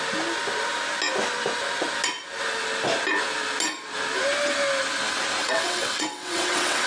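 Ball-peen hammer striking a metal cover plate laid on a welded engine crankcase: about six separate sharp blows a second or so apart, some harder than others. The blows drive the plate onto transfer punches set in the bolt holes, marking the hole centres on the cover.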